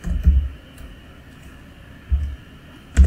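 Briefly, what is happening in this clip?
A few separate clicks of a computer mouse and keyboard, with quiet between them.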